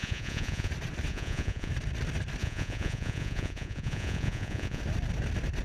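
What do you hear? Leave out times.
Speedboat running fast over open sea: steady engine noise and rushing water, with heavy wind buffeting the microphone.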